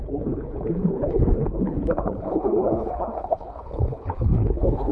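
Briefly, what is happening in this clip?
Muffled underwater rumbling and gurgling picked up by a submerged camera while snorkelling, with uneven surges of water movement.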